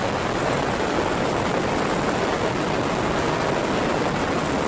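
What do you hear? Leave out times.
Steady rush of wind over the microphone of a Yamaha motorcycle riding at speed, with the engine's note faint underneath.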